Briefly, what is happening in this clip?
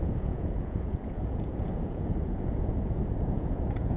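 Wind buffeting the microphone of a camera on a moving rider: a steady low rumble.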